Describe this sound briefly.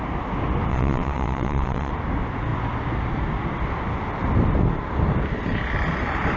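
Road traffic: a steady low rumble of passing cars.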